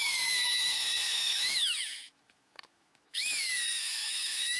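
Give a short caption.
Husqvarna 316E electric chainsaw whining as it cuts through logs.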